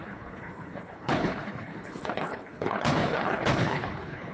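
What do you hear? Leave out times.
Aerial firework shells bursting.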